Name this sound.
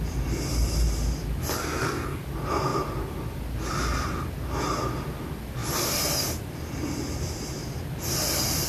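breathing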